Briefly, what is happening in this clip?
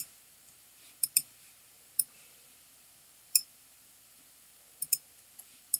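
Computer mouse clicking: irregular single clicks and quick double clicks, with near silence between them.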